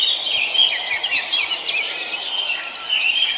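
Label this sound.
birds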